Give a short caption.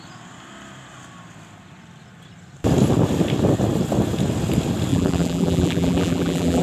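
Wind buffeting the microphone.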